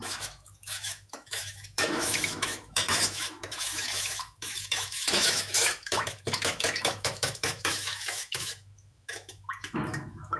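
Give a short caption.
A spoon scraping and clinking irregularly against a small stainless steel pot while stirring tomato and pepper paste into water to make a sauce.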